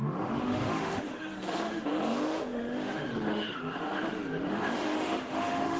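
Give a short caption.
Turbocharged 1967 Chevelle's engine revving hard in repeated rises and falls during a burnout, its rear tyres spinning and squealing on the asphalt. A high turbo whistle rides over the engine.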